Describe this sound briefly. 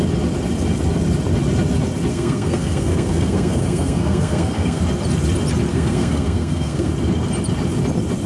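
Steam locomotive's whistle sounding a few close notes together, blown in blasts: a long one, a short one.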